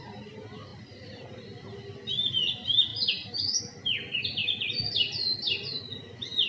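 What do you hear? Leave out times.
A songbird singing in three phrases of quick, rapidly rising and falling chirping notes, over a faint steady background.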